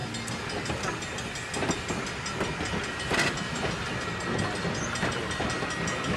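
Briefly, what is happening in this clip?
Vintage passenger coaches rolling past: a steady rumble of steel wheels on rail, with sharp clicks as the wheels cross the rail joints.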